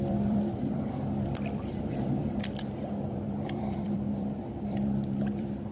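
Steady drone of a distant engine, holding one pitch, with a few sharp clicks about one to two and a half seconds in.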